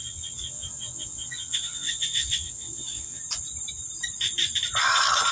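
Crickets chirping steadily in a continuous evening chorus. A single sharp click about three seconds in, and near the end a loud breathy rush: a man exhaling after a swallow of beer.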